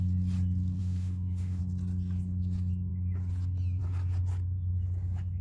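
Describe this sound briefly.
Dye liquid dripping and trickling from wet, freshly unbound fabric into a steel pot.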